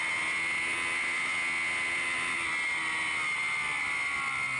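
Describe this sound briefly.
Kawasaki Z750's inline-four engine running hard at track speed, heard close to its side casing.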